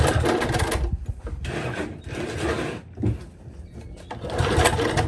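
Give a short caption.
Old Tecumseh four-stroke small engine being pulled over on its recoil starter, three pulls with short pauses between, the last one the longest. It does not settle into running; the owner expects the carburettor needs cleaning out.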